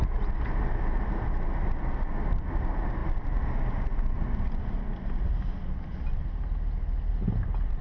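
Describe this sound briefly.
Ford F-150 pickup driving on a paved road, heard from inside the cab: a steady low rumble of engine and tyres, with frequent small knocks and rattles.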